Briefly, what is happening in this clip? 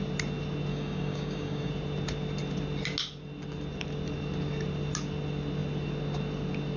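Sanrenmu GB-704 folding knife being worked by hand, its steel blade snapping open and shut in about a dozen sharp metallic clicks spread irregularly.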